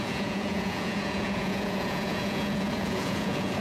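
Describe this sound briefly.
Freight train of tank cars rolling past close by at speed: a steady, loud rush of steel wheels on rail, with steady humming tones.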